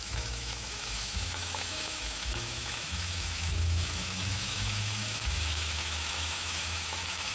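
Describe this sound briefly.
Chopped meat frying in a pan, sizzling, while a utensil stirs and scrapes it with sharp clicks and taps against the pan.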